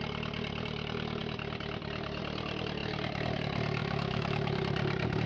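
Turbocharged Kawasaki Z1000 motorcycle engine idling steadily, heard close up at the engine. It starts a split second in and holds an even note, growing slightly louder.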